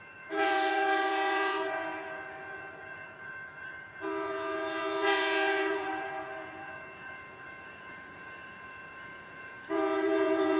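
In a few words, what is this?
train horn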